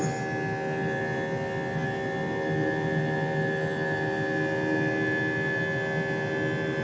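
Jet airliner's turbofan engines heard inside the passenger cabin after takeoff: a steady drone with several steady whining tones over it.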